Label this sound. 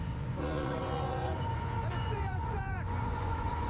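freight train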